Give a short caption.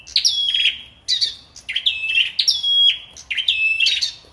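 Caged small songbirds of the kind kept in Vietnam as 'sâu đầu đỏ' (red-headed birds) calling in a singing contest: high, sharp chirps that sweep downward, repeated in quick runs with brief pauses.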